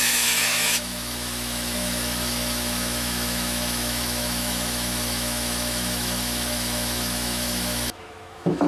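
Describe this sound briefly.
A bench grinder fitted with a buffing wheel runs with a steady hum.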